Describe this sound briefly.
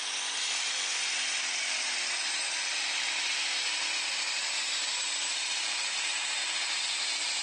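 Light super class pulling tractor's engine screaming at full throttle under load as it drags the sled down the track.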